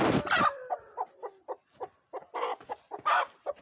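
A hen squawking and clucking as she is chased to be caught: a long call falling in pitch about half a second in, then a run of short clucks, with a louder squawk near the end.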